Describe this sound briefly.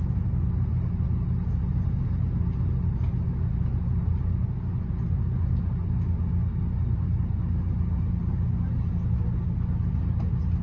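Bus engine running steadily with a low hum and road noise.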